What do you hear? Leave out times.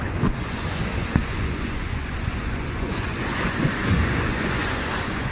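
Small sea waves washing in and out over rocks in shallow water.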